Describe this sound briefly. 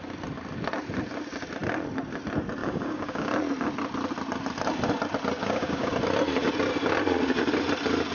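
1961 Triumph T100's 500cc parallel-twin engine running as the motorcycle rides up, growing louder as it approaches.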